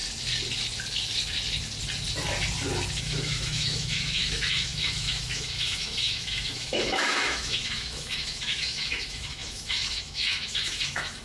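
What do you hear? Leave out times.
Water running and splashing into a container, with a few sharp knocks.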